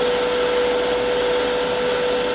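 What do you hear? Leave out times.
Metal lathe running while a CBN insert turns the shank of a sintered tungsten carbide end mill in light 0.1 mm diameter passes. It makes a steady hiss with a whine on several held tones, shifting slightly a few times, with a few faint clicks.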